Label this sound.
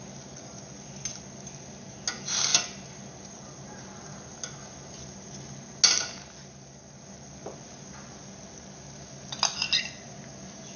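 spoon and pot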